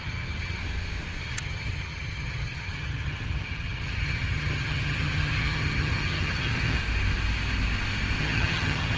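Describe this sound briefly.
BMW S1000RR's inline-four engine running at riding speed, its pitch climbing a few times as it accelerates, under a steady low wind rumble on the microphone.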